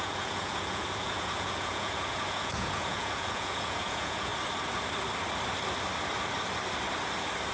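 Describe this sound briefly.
Steady rumble of diesel railcars idling at a station platform.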